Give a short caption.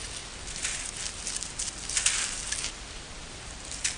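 Dry sand-cement mixture being dug into and crumbled by hand: gritty crunching and hissing of grit sifting, swelling and fading with each handful, with a few sharp cracks as lumps break.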